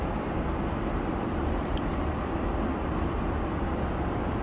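Steady cabin noise of an airliner in flight: an even, deep rush of engines and airflow.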